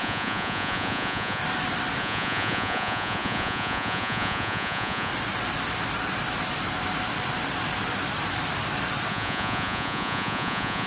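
Steady machine noise from a micro spray tube production line with its laser perforating machine running: an even, unbroken hiss with a few faint high whines on top.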